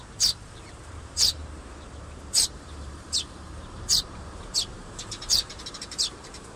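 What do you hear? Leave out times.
Eurasian tree sparrow fledglings' begging chirps.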